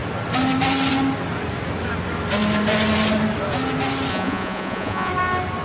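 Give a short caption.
Car horns honking over a steady low traffic rumble.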